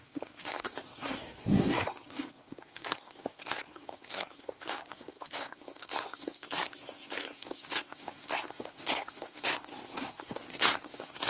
Horse Eating 2 4416
Horse eating grass in field. Recorded with a Tascam DR-40x
bite, biting, chew, chewing, crunch, crunchy, eat, eating, equestrian, grass, hay, horse, horses, munch